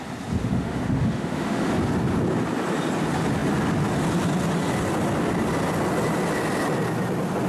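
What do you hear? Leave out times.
Long container freight train passing close by at high speed.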